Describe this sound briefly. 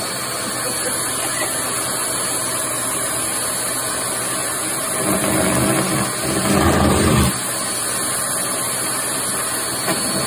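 Vacuum cleaner running steadily through its hose and plain tube nozzle, sucking at cloth.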